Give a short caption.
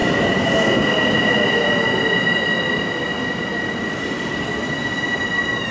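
Long Island Rail Road M7 electric multiple-unit train slowing to a stop at a platform.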